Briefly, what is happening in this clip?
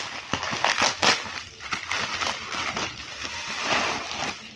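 Plastic courier mailer bag and bubble wrap crinkling and crackling as they are handled and pulled open, in irregular bursts.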